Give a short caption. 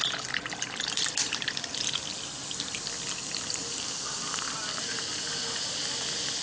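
Carbonated soda pouring from an aluminium can into a glass, a steady fizzing hiss.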